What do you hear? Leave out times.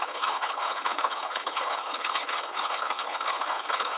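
Water running out of a drainpipe downspout and splashing steadily into a puddle, a dense fast patter that never pauses.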